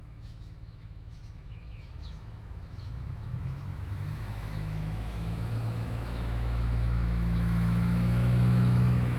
永鎮廟, 壯圍鄉永鎮村 - In front of the temple
In front of the temple, Birdsong sound, Small village, Traffic Sound
Sony PCM D50+ Soundman OKM II